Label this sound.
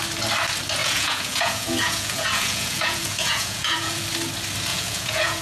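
frying pan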